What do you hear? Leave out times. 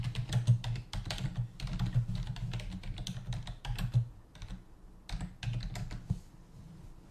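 Typing.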